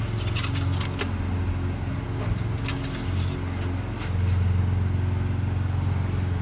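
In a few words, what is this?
car engine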